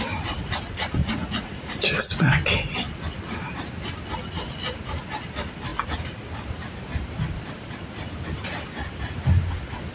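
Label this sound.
paintbrush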